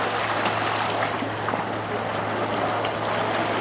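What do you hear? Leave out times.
Wind and choppy harbour water rushing past.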